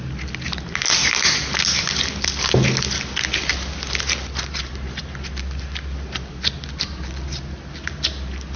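Blue glitter slime squeezed and kneaded by hand, giving a dense run of sticky crackles and pops from about half a second in, thinning to scattered clicks in the second half.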